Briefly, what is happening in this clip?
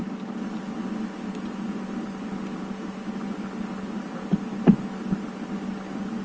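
Steady low hum and hiss of room tone picked up by the recording microphone.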